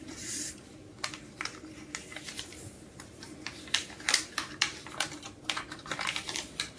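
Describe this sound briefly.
Origami paper being folded and creased by hand: faint crinkles and crisp clicks of the sheet, coming in irregular clusters with short pauses between them.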